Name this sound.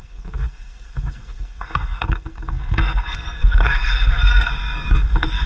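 van interior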